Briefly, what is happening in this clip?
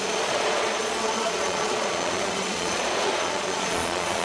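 Upright vacuum cleaner running steadily, a constant motor whine and rush of air with a steady hum underneath.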